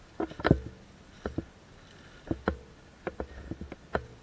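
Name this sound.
footsteps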